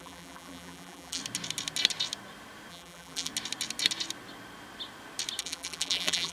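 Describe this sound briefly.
Damp Real Techniques makeup sponge dabbed quickly against the skin of the face, in four short bursts of rapid soft taps.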